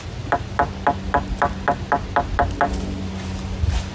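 A quick, even series of about ten sharp knocks, roughly four a second, stopping about three seconds in.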